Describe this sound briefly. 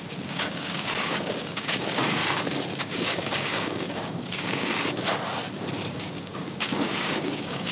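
Hands crushing and crumbling soft, gritty cement blocks into powder and grit.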